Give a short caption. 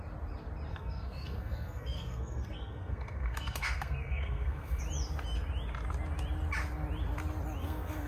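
Small birds chirping and calling again and again over the steady rush of a shallow stream.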